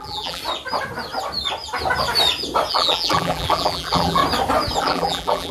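Chickens clucking, with many short, high, falling chirps.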